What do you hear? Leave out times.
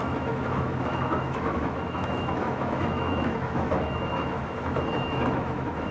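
Twin-shaft industrial shredder running under load, a steady motor hum under the continuous crunching and crackling of its cutter shafts tearing through paper and plastic waste.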